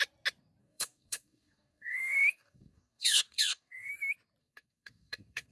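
Indian ringneck parrot calling: a run of short sharp chirps, then a rising whistle, two quick whistles sweeping downward, and another rising whistle, ending with more short chirps.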